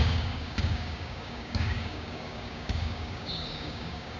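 A volleyball bounced on a gym floor four times, about once a second, before a serve, with a short sneaker squeak on the court about three and a half seconds in.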